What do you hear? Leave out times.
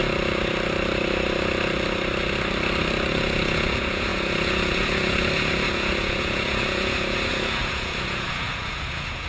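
An engine running under a steady rushing noise.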